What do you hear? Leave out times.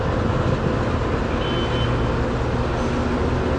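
TEP70 diesel locomotive's V16 diesel engine working as it pulls a passenger train away, a steady low drone.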